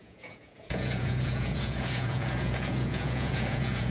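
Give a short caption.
A few faint clicks.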